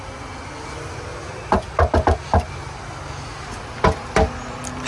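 Knocking on a wooden front door: a quick run of about five knocks about two seconds in, then two more knocks about four seconds in.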